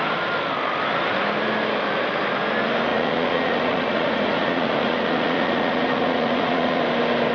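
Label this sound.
tractor engine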